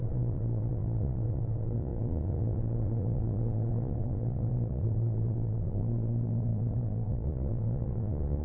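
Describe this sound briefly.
Proton Wira's 1.6-litre 4G92P inline-four engine running under way with steady road noise.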